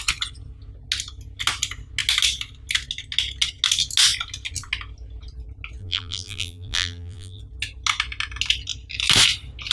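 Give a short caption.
Clear plastic blister pack being cut open and peeled apart by hand: the stiff plastic crinkles and crackles in repeated bursts.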